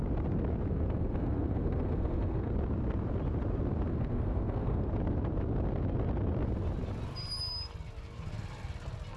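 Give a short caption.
Wind buffeting the microphone of a camera on a moving vehicle, mixed with road noise: a loud, steady rush.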